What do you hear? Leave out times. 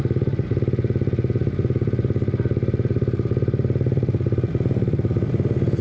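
Several 90 cc pit bike engines running in a steady drone.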